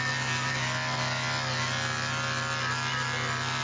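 Corded electric pet clippers running with a steady, even buzz as they shave a dog's short fur.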